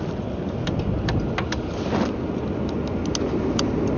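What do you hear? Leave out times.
Small Kawasaki Ninja sport bike's engine being cranked by its electric starter and not yet firing, with scattered clicks; the cranking grows steadily louder.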